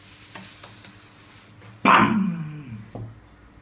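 A hissing noise, then about halfway in a sudden loud vocal cry that falls steadily in pitch over about a second: a mock gunshot-and-dying sound between the person and the parrot.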